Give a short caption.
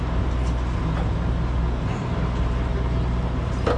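A boat's engine running with a steady low drone, over a rushing haze, with a few scattered knocks.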